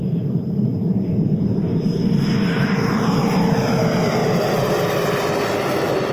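JETFAN-120 PRO electric ducted fan, driven by a HET Typhoon brushless motor, pushing a model jet through its takeoff run and climb-out. A steady high whine sits over a rushing roar that grows louder from about one and a half seconds in as the jet lifts off and passes, its pitch sagging slightly as it goes by.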